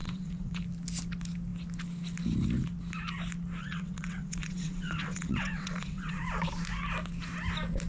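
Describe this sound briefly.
Newborn French bulldog puppies suckling at their mother's teats: many small wet clicks and smacks from the nursing mouths.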